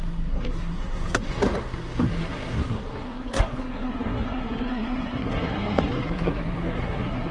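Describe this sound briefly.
Refuse truck's diesel engine idling steadily, with scattered clicks and knocks.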